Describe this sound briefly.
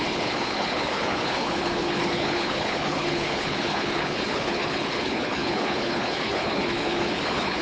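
Motor-driven reciprocating ammonia refrigeration compressors running: a loud, steady machinery drone with a constant hum.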